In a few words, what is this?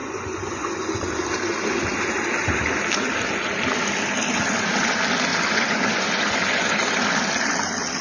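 stream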